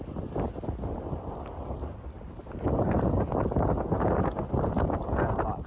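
Wind buffeting the microphone in gusts, a low rumbling flutter that grows louder about halfway through.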